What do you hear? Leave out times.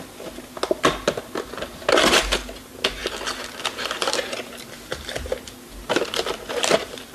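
Sealed cardboard trading-card hobby boxes being cut open and handled: a knife slitting the plastic wrap.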